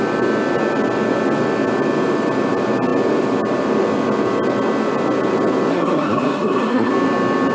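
Craftsman torpedo-style kerosene heater running: a steady roar from its fan and burner with a few constant high tones over it. A man's voice starts near the end.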